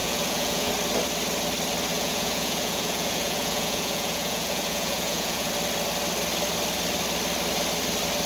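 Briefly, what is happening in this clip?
Sawmill's engine running steadily at an even speed, with no change in pitch or load.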